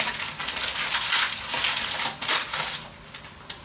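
Paper rustling and crinkling as a microwave popcorn bag and a sheet of paper are handled, in a run of scratchy rustles over about three seconds with the sharpest one about two and a half seconds in.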